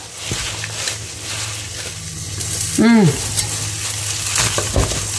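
Food sizzling steadily in a frying pan on the stove, over a low steady hum. Near the end, a few knife chops through leafy greens on a plastic cutting board.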